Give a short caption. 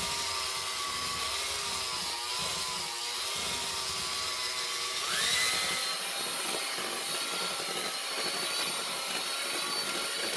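Electric hand mixer running, its beaters whirring through a thick glaze in a steel bowl.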